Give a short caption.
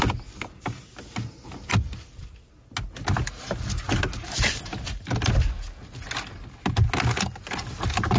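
Plastic trim tools prying out a dashboard air vent on a Mercedes C-Class W204: irregular clicks, taps and scraping of plastic on plastic.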